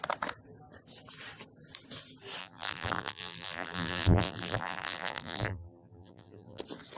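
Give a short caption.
Handling noise right on a phone's microphone as the phone is fitted into a plastic case with a felt-like lining: scraping, rustling and sharp clicks.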